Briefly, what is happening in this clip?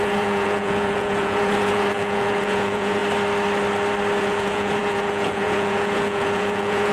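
1986 Yamaha 30 hp two-stroke outboard motor revving up as the throttle is opened.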